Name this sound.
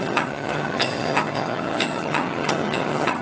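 crank mechanism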